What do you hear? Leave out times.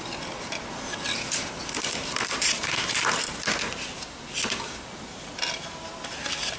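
Handling noise from thin enameled wire being wound around matchstick pegs on a wooden paddle.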